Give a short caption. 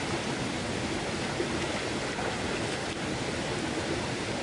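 Shallow rocky stream running over stones, a steady rushing of water whose level shifts a few times.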